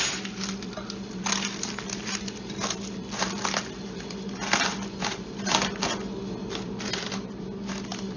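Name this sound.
plastic wrap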